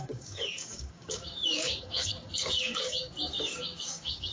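Close-miked eating sounds: a hand squishing rice and oily mutton curry on a plate, and wet chewing and lip smacking in a quick string of short, high, chirpy clicks.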